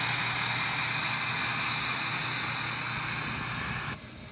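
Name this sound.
engine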